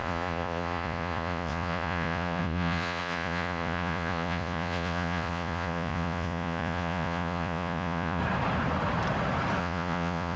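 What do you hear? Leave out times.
Freight train cars rolling past in a steady rumble of wheels on rail.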